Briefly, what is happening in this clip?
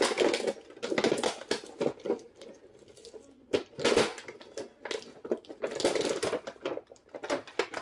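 Clear plastic packaging and cellophane candy wrappers crinkling and crackling as they are handled, in bursts with short pauses.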